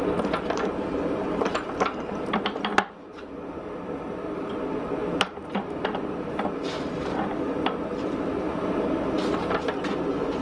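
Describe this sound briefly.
Forging press running steadily while its round fuller dies squeeze the red-hot steel head of a ball-peen hammer, with scattered light ticks over the drone.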